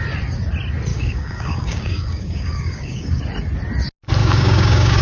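Crows cawing now and then over a low, steady outdoor rumble. A little past four seconds the sound cuts out briefly, and a louder, steady rushing noise then rises.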